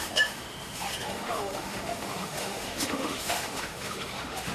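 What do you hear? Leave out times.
Busy food-stall clatter: metal utensils and dishes knocking and clinking in many sharp, irregular clicks as grilled meat is handled and packed.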